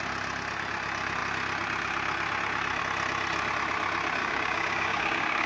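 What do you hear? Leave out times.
Mahindra Arjun tractor's diesel engine running steadily while the tractor pushes soil with a front-mounted dozer blade.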